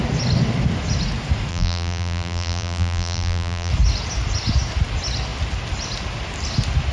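Rain falling into standing water on a flooded paved car park, a steady hiss with uneven low rumbles. A short high chirp repeats two or three times a second throughout.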